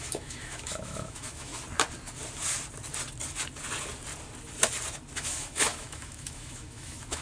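Rustling of foam packing and handling of stacked acrylic case layers, with a few sharp clicks as the acrylic pieces knock together, the loudest about four and a half seconds in.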